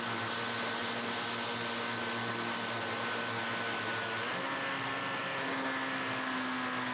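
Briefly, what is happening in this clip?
RC model airplane's motor and propeller running in flight, picked up by the onboard camera.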